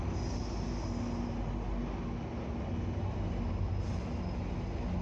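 GO Transit bilevel push-pull train passing close by: a steady rumble of coaches on the rails with a low drone underneath. A faint high wheel squeal is heard in the first second or so.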